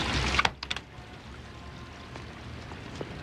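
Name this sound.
fountain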